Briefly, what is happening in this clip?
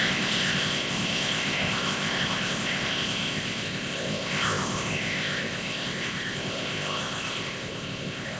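Twin-engine jet airliner on final approach, its engines giving a steady rushing roar with faint held tones mixed in.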